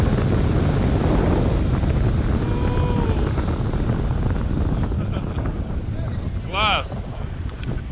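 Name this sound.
wind noise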